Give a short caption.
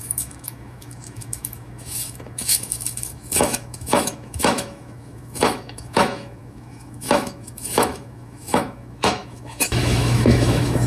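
Knife chopping garlic cloves on a cutting board.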